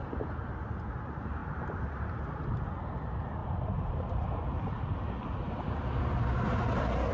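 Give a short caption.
Road traffic.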